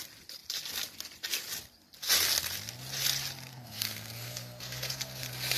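Footsteps crunching and rustling through a thick layer of dry fallen leaves. From about two seconds in, a low steady hum runs underneath to the end.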